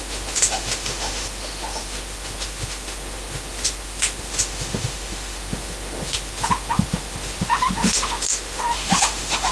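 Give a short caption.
Guinea pig and rabbit eating and moving about in loose hay: scattered small crunches, clicks and rustles.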